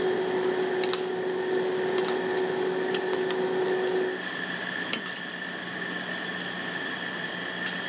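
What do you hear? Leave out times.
Cubes of pork fat deep-frying in bubbling lard in a large wok, a steady sizzle with scattered clicks and scrapes of a metal ladle and spatula against the wok.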